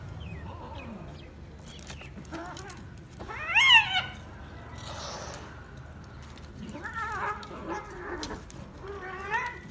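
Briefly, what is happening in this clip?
Cats yowling and meowing while play-fighting: a handful of drawn-out calls that waver up and down in pitch.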